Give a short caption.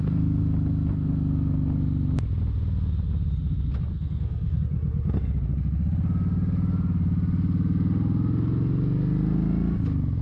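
Kawasaki Vulcan 1700 Vaquero's V-twin engine running while riding.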